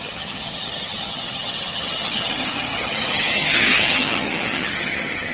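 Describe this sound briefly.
Cars passing on a wet road, the hiss of their tyres on the water swelling and fading as each one goes by, several times over a steady background of traffic.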